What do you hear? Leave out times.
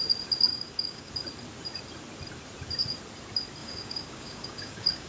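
Crickets chirping faintly: a thin, high trill at one steady pitch, broken into short pulses, now and then a little louder.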